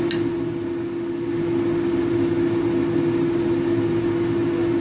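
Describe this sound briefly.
Steady hum of an electric fan motor with one low, even tone.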